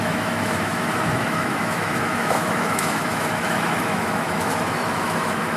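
Slices of white bread sizzling as they are laid on a hot, oiled flat-top griddle: a steady hiss with a few light ticks.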